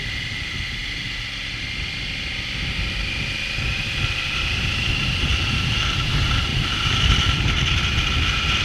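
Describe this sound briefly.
Triumph Tiger 900 motorcycle under way: heavy wind rush on the microphone over the engine's note, which drifts slowly up and down in pitch as the speed changes.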